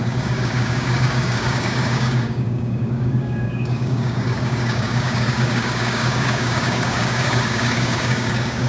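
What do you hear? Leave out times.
O scale model train running along its track, heard over a steady low hum and hiss from the store's freezer cases.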